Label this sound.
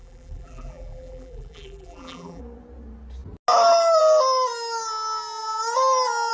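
rubber chicken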